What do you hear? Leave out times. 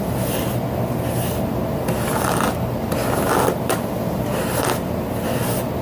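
Hairbrush bristles pulled through long hair.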